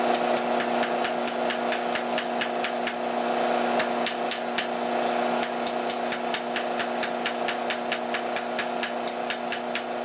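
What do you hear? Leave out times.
Light, rapid ball-peen hammer blows on a small piece of hot quarter-inch steel rod on an anvil, squaring up a forged corner.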